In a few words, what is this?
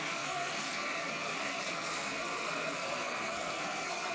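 fire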